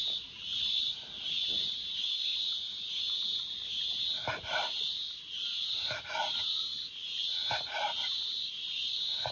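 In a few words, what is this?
insect chorus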